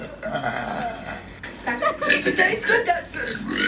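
A girl burping, growing louder about halfway through.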